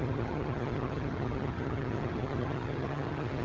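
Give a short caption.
Steady hum of the hydroelectric generating units running in the dam's powerhouse: a constant low electrical hum under a broad, even rushing noise of the machinery.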